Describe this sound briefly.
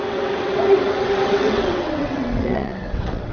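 Electric hand dryer blowing loudly.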